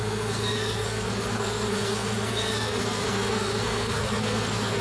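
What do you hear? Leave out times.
A swarm of honeybees humming in a steady drone around an opened hive during a frame inspection.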